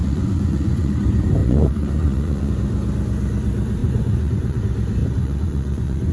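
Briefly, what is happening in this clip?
2000 Ford Mustang GT's 4.6-litre V8 idling steadily.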